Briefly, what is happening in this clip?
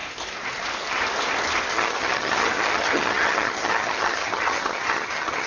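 Theatre audience applauding.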